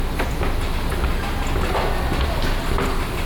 Taoyuan Station, Taoyuan City - Walk to the train station lobby
Walk to the train station lobby, Traffic sound, footsteps